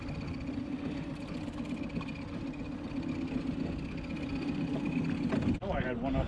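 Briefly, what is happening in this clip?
Boat's Mercury outboard motor running steadily, a low even pulsing hum with the boat under way.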